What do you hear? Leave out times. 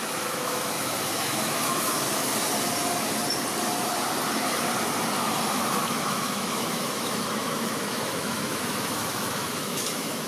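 Steady outdoor background noise: the even rumble of distant road traffic.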